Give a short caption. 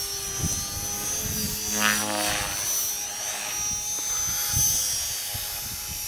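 Small electric RC helicopter (Align T-Rex 450) flying overhead.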